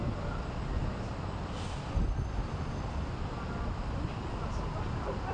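Loud, steady city traffic noise with wind buffeting the microphone, heaviest in the low rumble, and a brief hiss about one and a half seconds in.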